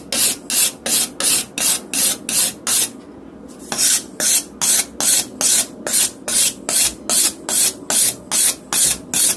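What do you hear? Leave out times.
Bench grinder running with a steel cleaver blade pressed against its wheel, the grinding noise swelling and dipping as the blade is worked.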